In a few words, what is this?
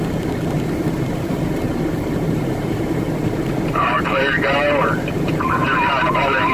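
truck engine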